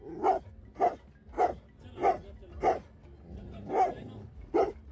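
Labrador barking repeatedly at a cat up in a tree: about eight sharp barks, roughly one every half second or so, with a short pause midway.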